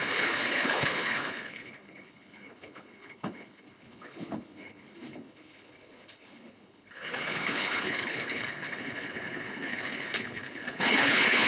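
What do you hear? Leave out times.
Model railway locomotive running on track.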